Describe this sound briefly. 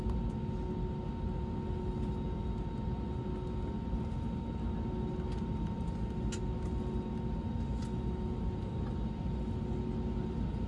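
Cabin noise of an Airbus A320neo taxiing on its Pratt & Whitney geared turbofans at idle: a steady low rumble with a constant hum.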